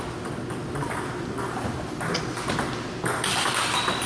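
Table tennis rally: the ball clicks off paddles and table in an irregular string of sharp pings. The sound grows louder and busier in about the last second.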